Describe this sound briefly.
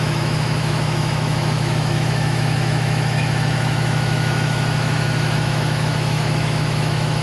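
Steady low mechanical hum of a running machine.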